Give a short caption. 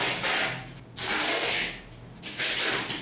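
White plastic outer sack rustling and scraping in irregular bursts as it is dragged up and off a long cardboard box.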